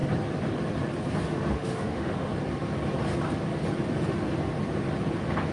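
Indesit IDC8T3 condenser tumble dryer running: a steady rumble of the turning drum and hum of the fan, with a few faint clicks.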